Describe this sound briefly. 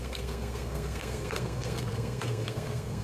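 Cats chewing and eating, heard as scattered faint sharp clicks of teeth and mouths on food over a steady low hum.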